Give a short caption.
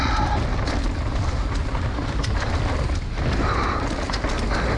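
Mountain bike ridden fast down a dirt forest singletrack: steady wind and tyre rumble on the handlebar microphone, with frequent knocks and rattles from the bike over roots and bumps.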